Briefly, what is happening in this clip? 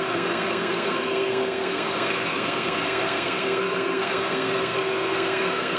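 Canister vacuum cleaner with a powered carpet head running steadily as it is pushed over carpet: an even rush of air with a constant motor tone under it.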